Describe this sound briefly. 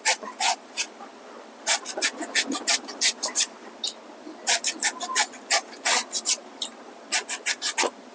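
Sharp two-edged shredding knife shaving a raw banana blossom into fine strips.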